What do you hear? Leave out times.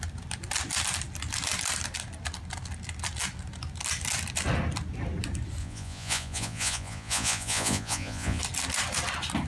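A 3x3 Rubik's cube being turned fast by hand: irregular runs of sharp plastic clicks as the layers snap round, with short pauses between runs.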